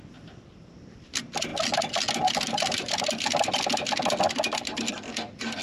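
Ratchet on a cargo ratchet strap being cranked to tension the strap over a round hay bale: rapid metallic clicking of the ratchet, starting about one and a half seconds in and running for about four seconds, with a few last clicks near the end.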